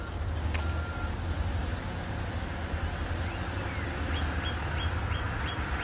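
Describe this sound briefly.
Diesel-electric locomotives, the Maryland Midland's GP38-3s, rumbling low and steady from down the line.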